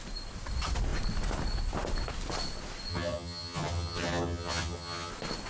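Footsteps on a shop floor and the rumble of a handheld camera being carried, with scattered light clicks, loudest about half a second in. A faint high chirp repeats about twice a second behind it.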